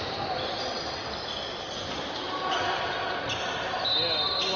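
Basketball game in an echoing gym: a ball bouncing on the hardwood court and players' and spectators' voices, with a high squeak about three and a half seconds in.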